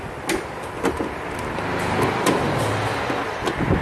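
Light clicks and scrapes of a hand nut driver turning a bolt through the tailgate's inner metal panel. A low rumble swells and fades in the middle.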